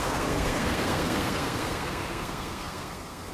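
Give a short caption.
Pacific surf washing into a rocky cove.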